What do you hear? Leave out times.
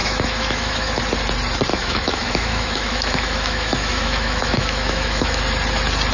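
Rain pattering.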